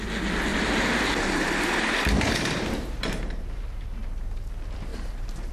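Rolling office chair's casters running across a hard classroom floor, with a sharp knock about two seconds in and a smaller click a second later.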